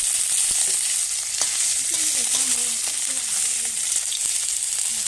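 Food frying in hot oil in a pan on a gas stove: a steady sizzle with scattered pops and clicks, and a sharper click near the end.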